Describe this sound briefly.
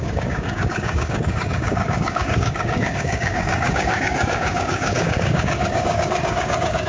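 Express train running round a curve, with steady wheel-and-rail rumble and clatter from the coaches. The diesel locomotive ahead sounds its multi-tone horn: a few short toots.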